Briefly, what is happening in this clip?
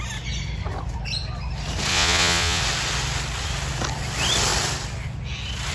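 A displaying peacock shivering his fanned train, a rustling, rattling shimmer of the quills in several bursts.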